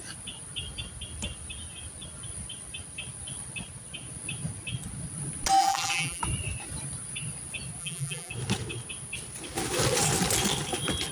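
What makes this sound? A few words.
air rifle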